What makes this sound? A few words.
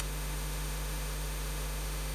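mains hum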